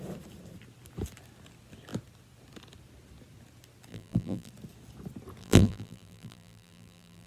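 Cardboard box being handled and worked at: a few scattered knocks and thumps with light scraping, the loudest thump about five and a half seconds in.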